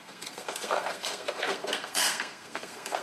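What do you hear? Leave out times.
Irregular plastic clicks, snaps and knocks as the back cover of a GM truck instrument cluster is unclipped from its tabs and worked loose by hand.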